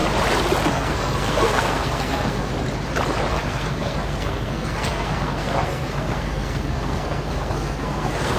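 Small river waves lapping and splashing against the boulders of a stone riverbank revetment, over wind on the microphone and a low steady hum.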